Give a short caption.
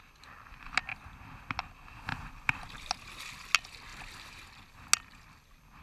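A large lake sturgeon thrashing in shallow water at the bank, splashing, with a scattering of sharp knocks over the hiss of churned water.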